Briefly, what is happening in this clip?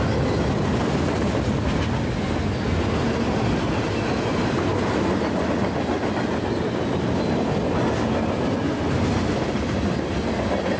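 CN freight train approaching, its diesel locomotive rumbling louder.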